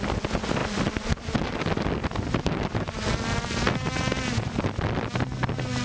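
DJI F550 hexacopter's electric motors and propellers buzzing, heard from the camera on board, with wind buffeting the microphone. About halfway through, the buzz sharpens into a clearer whine whose pitch shifts slightly up and down.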